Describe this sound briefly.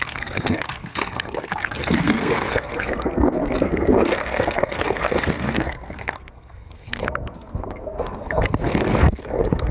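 River current splashing and gurgling over an action camera that sits half-submerged at the waterline, heard muffled when the housing is under water.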